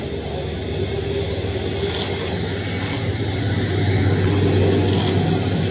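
Distant jet engines of a taxiing Republic of Korea Air Force KC-330 (Airbus A330 MRTT), a steady low rumble that swells a little past the middle.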